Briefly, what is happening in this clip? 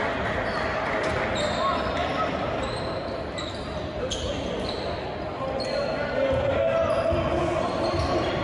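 Basketball bouncing on a hardwood gym floor, with repeated short knocks and sneaker squeaks, over steady crowd and player chatter echoing in a large gym.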